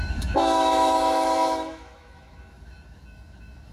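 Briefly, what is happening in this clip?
BNSF freight train's diesel locomotive air horn sounding the grade-crossing signal of long, long, short, long, over the low rumble of the approaching locomotives. The last long blast is the loudest, as the engines come alongside.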